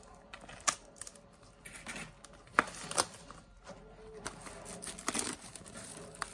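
Plastic shrink wrap on a trading-card booster box crinkling and tearing as it is pulled open, with a few sharp snaps.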